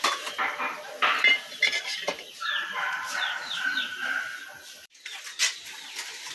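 A metal utensil clinks and scrapes against the ember-covered lid of a cast-iron pot, with one sharp clank near the middle of that stretch. Shortly after, a bird gives a few short falling calls over a held note.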